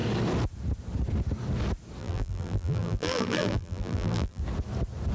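Loud, rough low rumble with hiss on the recording, surging and dropping unevenly, typical of microphone noise on an old conference tape.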